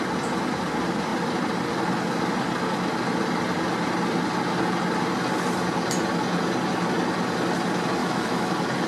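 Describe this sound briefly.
Inside a Heuliez GX 417 articulated city bus on the move: a steady engine drone under road and cabin noise.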